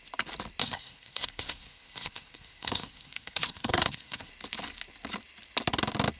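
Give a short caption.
Potting mix scooped with a plastic scoop from a plastic tub and poured into a plastic nursery pot around cuttings: irregular scraping, rustling and pattering of soil.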